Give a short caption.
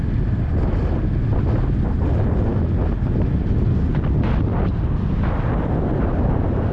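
Honda H'ness CB350's air-cooled single-cylinder engine running steadily at highway cruising speed, heard under heavy wind rush on the camera microphone.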